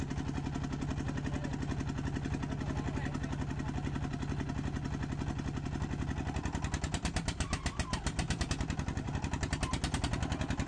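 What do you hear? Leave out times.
Small engine of a rice threshing machine running steadily with a rapid, even thudding.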